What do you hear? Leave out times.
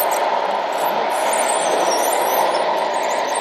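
Radio-controlled scale Komatsu D65PX bulldozer crawling along, its tracks and drive giving a steady squealing mechanical noise with fast light clicking.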